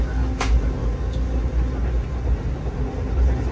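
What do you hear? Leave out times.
Low, steady rumble of an Amtrak passenger car rolling along the track, heard from inside the coach, with a few short sharp clicks.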